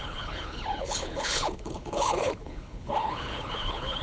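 Spinning reel being cranked to retrieve line, a zipper-like whirring in two short spells, about a second in and again near the middle.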